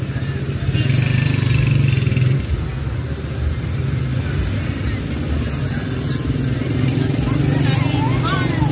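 Night street ambience of road traffic running steadily on the adjacent street, louder for a moment as a vehicle passes about a second in. Passers-by talk, with high wavering voices near the end.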